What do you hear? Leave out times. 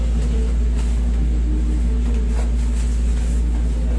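A steady low hum throughout, with faint soft brushing sounds now and then as hands press and rub on the back of a cotton shirt during a back massage.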